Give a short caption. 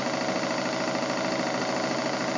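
Model steam engines running steadily on live steam, with a vertical engine belt-driving a small dynamo: a fast, even mechanical beat with steady tones running through it.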